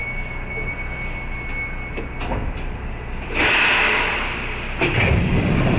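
Kintetsu 8600-series electric train at its terminal: a steady high-pitched squeal stops about two seconds in, a loud hiss of air comes about three and a half seconds in, then louder low rumbling with knocks.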